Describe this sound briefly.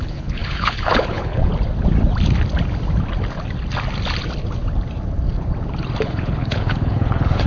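Shallow floodwater sloshing and splashing as someone wades and reaches through mud and weeds, with many short splashes and knocks, over a steady low wind rumble on the microphone.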